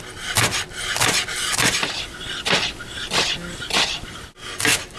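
A chef's knife shredding Napa cabbage on a cutting board: about eight crisp cuts, a little under two a second, each stroke slicing through the leaves onto the board.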